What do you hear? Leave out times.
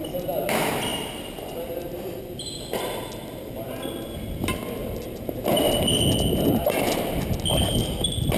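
Badminton being played on a hardwood gym floor: repeated sharp knocks and thuds from racquet hits and footsteps, with short high squeaks of sports shoes, in an echoing hall. Voices carry in the background.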